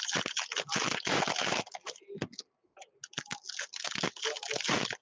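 Foil wrapper of a Topps baseball card pack crinkling and tearing as it is opened by hand. The crackling comes in dense runs, with a short sparse lull about two seconds in.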